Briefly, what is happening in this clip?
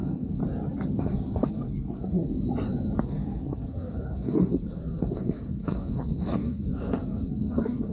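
A steady, high chorus of night insects.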